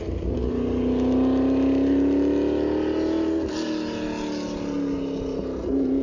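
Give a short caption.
Classic rally cars' engines running as they drive past one after another.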